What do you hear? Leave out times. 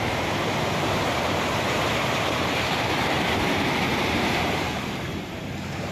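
Sea waves and wind on the microphone.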